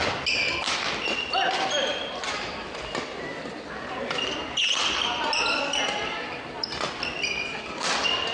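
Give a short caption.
Badminton rallies in a large gymnasium: many sharp racket hits on the shuttlecock and footfalls on the wooden court floor, over steady background chatter and calls from players and spectators.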